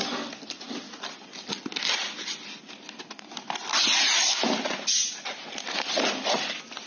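Painted canvas being ripped by hand off a wooden stretcher frame, in several rasping tearing pulls. The longest and loudest rip comes about three and a half seconds in.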